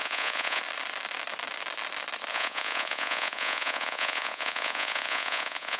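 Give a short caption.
A Monkey Mania MM-0804 Magic Wand handheld sparkler burning with a steady hiss and many small crackles from its bursting iron sparks.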